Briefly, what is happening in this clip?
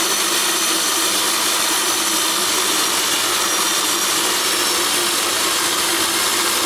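Myford ML7 lathe running an end mill that mills a steel bar as it is fed past the cutter.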